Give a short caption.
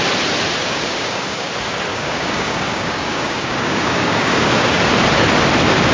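Ocean surf.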